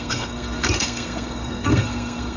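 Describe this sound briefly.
Metal fork cutting through a pizza and knocking against a ceramic plate: four faint clinks.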